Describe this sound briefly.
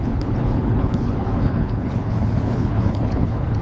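Steady low rumble of road and engine noise inside the cabin of a moving car, with a few faint light clicks.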